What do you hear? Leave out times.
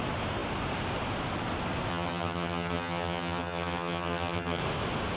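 Steady rushing of a high-pressure water jet released from the dam's low-level regular flood outlet, crashing into the concrete stilling basin during an inspection discharge.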